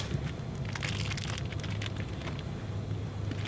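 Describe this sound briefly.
Plastic wrapper of a hot dog package crinkling and crackling as it is torn open and handled.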